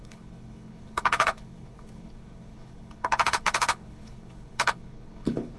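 Hammer tapping upholstery tacks into a car door card, in runs of quick light taps: a short run about a second in, a longer run about three seconds in, and a brief one near five seconds.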